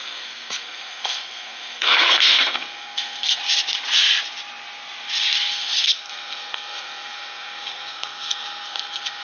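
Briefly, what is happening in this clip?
Handling noise from a handheld camera: scattered clicks and several loud rubbing bursts.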